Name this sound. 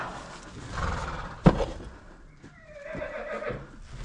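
horse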